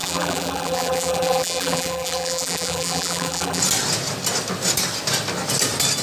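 Metal ladle and spatula clanking and scraping against a steel karahi wok as lamb and tomatoes are stirred, in quick irregular knocks. One strike about one and a half seconds in leaves the pan ringing briefly.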